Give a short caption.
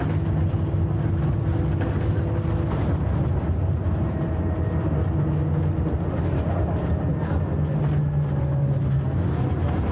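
Transjakarta BRT bus running, heard from inside the cabin: a steady loud engine drone with road noise.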